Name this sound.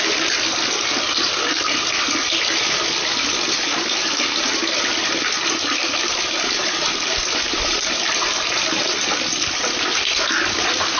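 rooster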